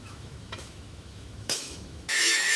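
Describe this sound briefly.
Sharp metallic clinks and knocks as blacksmith's tongs and a steel knife blank strike a steel anvil block, some in quick pairs.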